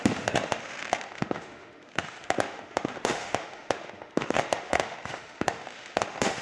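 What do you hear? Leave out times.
Fireworks going off: a dense run of sharp pops and crackles over a hissing spray of sparks, surging loudly afresh several times.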